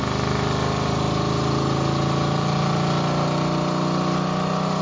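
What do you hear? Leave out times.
Off-road pickup's engine running hard under load on a chassis dynamometer.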